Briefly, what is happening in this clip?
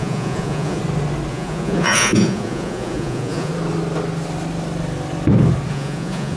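Glass bottle and kitchen items set down on a table: a knock.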